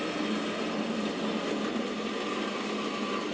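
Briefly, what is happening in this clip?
Carolina horizontal metal-cutting band saw running and cutting through square tubing on a heavily used blade, fed aggressively, a steady sawing noise with a steady whine.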